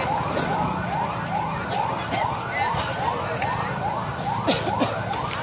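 A siren sounding in quick repeated rising sweeps, about two a second, with a few sharp knocks near the end.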